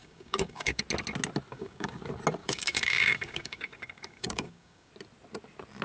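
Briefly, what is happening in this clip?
Plastic model parts being clipped off a plastic runner with side cutters: sharp, irregular clicks and snaps, with plastic rattling and handling noise in between.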